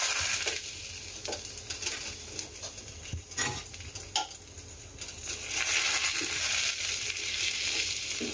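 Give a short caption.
Beaten eggs sizzling in a hot nonstick frying pan, the hiss swelling and fading several times, with scattered light clinks and knocks of kitchenware.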